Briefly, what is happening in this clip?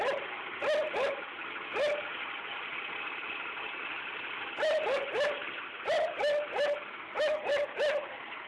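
A dog barking repeatedly in quick runs of several barks, with short pauses between runs. Under the barks is the steady running of a Fiatagri 140-90 tractor's diesel engine.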